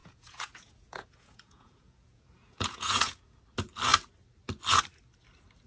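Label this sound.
tape runner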